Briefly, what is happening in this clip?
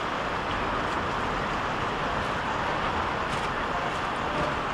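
Steady background noise of an outdoor street market: an even hiss with a low rumble and no clear voices.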